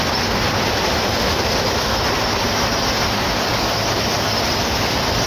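Steady rushing noise of a bicycle ride: wind across the microphone and tyres rolling on pavement, with a low rumble underneath.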